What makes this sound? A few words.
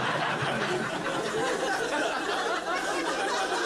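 audience laughter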